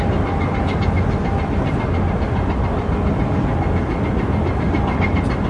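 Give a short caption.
An engine running steadily.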